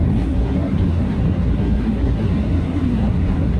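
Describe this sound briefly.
Asphalt paver's diesel engine running steadily as the machine is driven off a lowbed trailer, a low continuous drone with a steady hum.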